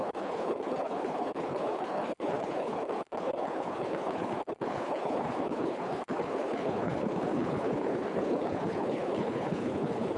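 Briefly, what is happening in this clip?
Steady rush of North Sea surf breaking and washing up a pebbly sand beach.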